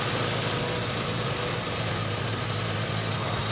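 2006 Toyota 4Runner engine idling steadily, heard from beneath the vehicle, while it warms the automatic transmission fluid for a level check.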